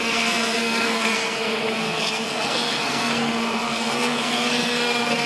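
Racing go-kart engines running at high revs as karts lap the track, a steady high-pitched whine. The lower note fades about one and a half seconds in and comes back at around three seconds.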